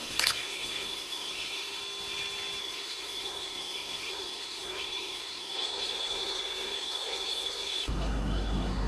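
Wood lathe running at steady speed with a thin, even whine, as abrasive paste is polished onto the spinning bottle stopper. There is a sharp click about half a second in.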